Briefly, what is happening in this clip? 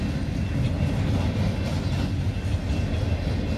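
Freight train cars rolling steadily past at a grade crossing: loaded pulpwood log cars give way to covered hopper cars, with steel wheels running over the rails in a continuous low rumble.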